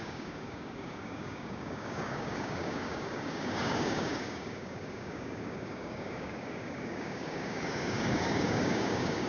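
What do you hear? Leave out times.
Small sea waves breaking and washing up a sandy shore.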